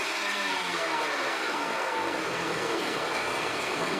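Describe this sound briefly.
Stand-up jet ski engine running on its trolley out of the water.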